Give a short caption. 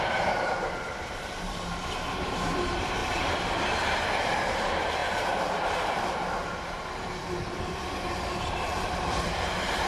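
Freight trains passing close at speed.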